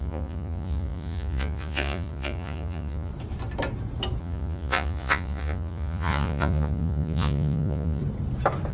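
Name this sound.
CV axle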